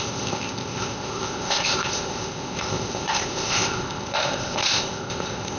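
A glass jar being handled, with about half a dozen short sharp taps and clicks scattered over the few seconds as fingers dig into it. A faint steady hum runs underneath.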